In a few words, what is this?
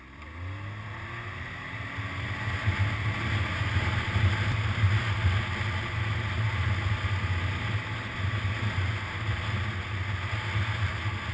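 snowmobile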